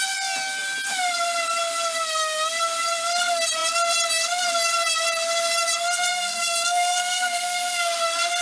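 Electric random orbital sander running on a pallet board, giving a steady high whine whose pitch wavers slightly as it works.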